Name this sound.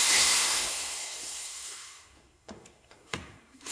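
electric drill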